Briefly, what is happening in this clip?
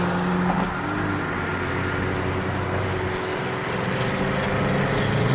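Chevrolet Camaro engines and exhausts cruising at highway speed, a steady drone of several cars together.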